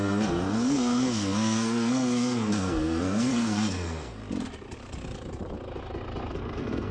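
Enduro motorcycle engine revving hard, its pitch swinging up and down about every half second as the throttle is worked, then falling away about four seconds in to lower, rougher running.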